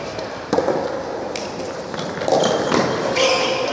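Three sharp knocks of a rubber soft tennis ball, spread about a second apart, in a large indoor hall, with voices calling in between.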